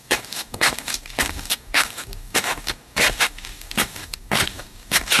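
Slippers shuffling on a tile floor: scuffing footsteps at about two a second, some louder than others.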